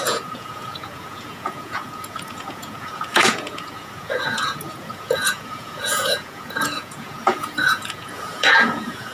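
A metal spoon clinks and scrapes against a ceramic mug while thick rice porridge is stirred. There are two sharper clinks, about three seconds in and near the end, among lighter irregular ticks.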